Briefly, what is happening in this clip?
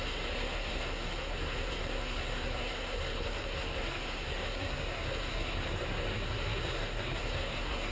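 Tow truck engine idling steadily.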